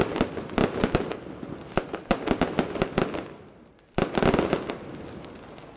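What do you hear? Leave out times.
Aerial fireworks going off.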